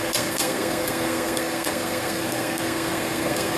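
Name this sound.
lock pick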